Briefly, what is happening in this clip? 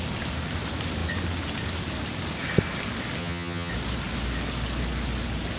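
Steady, even hiss of a quiet street at night, with a faint high steady tone and a few sharp ticks.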